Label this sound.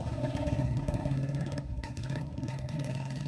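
motorcycle engine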